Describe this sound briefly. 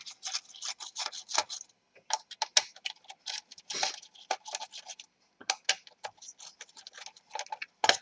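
Small screwdriver backing out the screws that hold the laptop's CPU heatsink and fan assembly to the motherboard: a rapid run of small clicks and scratches with brief pauses.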